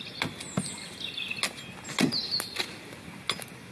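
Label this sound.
axe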